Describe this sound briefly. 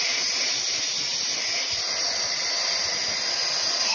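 Compressed-air blow gun hissing steadily as it blasts loosened baked-on oil debris out of an open cylinder head around the camshafts.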